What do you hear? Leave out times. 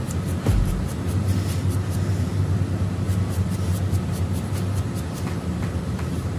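Old rusty nails and screws being scrubbed by hand to clean off light surface rust.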